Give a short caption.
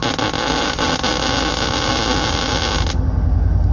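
MIG welder laying plug welds in sheet steel, joining a subframe connector to a 1968 Mustang's floor and rail.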